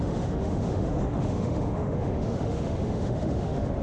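Toyota Tacoma rally truck driving at speed on a desert dirt track: a loud, steady rumble of engine and tyres, heavily buffeted by wind on the microphone.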